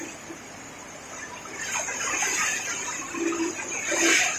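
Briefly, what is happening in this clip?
Heavy typhoon rain and wind, the noise swelling and easing in gusts.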